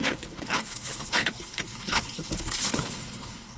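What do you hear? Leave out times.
Backyard hens clucking in a coop.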